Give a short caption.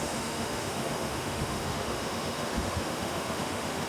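Mazda RX-7 FC 13B two-rotor rotary engine idling steadily at about 1,000 RPM with no exhaust system, only a flex hose on the exhaust port, running on a Megasquirt 2 engine controller.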